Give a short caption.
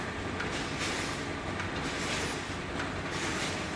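Pickled Chinese cabbage packing machine running steadily.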